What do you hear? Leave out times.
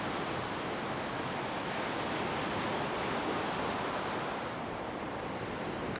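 Ocean surf washing up a sandy beach.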